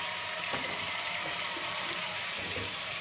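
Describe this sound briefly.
Whole fish shallow-frying in hot oil in a pan, a steady sizzle.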